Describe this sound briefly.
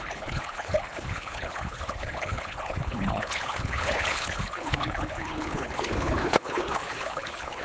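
Shallow stream running and trickling steadily, with a few sharp knocks of a cleaver striking a wooden chopping board.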